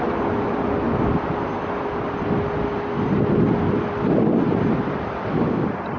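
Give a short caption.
Boeing 787-8 airliner's GEnx jet engines at takeoff thrust.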